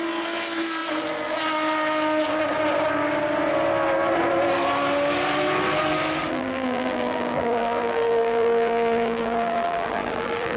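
Several Ferrari XX programme V12 track cars running hard, their engine notes overlapping and rising and falling with gear changes. About seven seconds in, one note drops, then holds steady until near the end.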